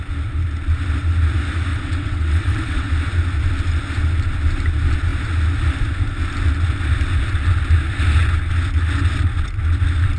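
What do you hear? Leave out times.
Wind rumbling over an action camera's microphone while a mountain bike rolls fast down a loose, rocky trail, its tyres and frame rattling over the stones.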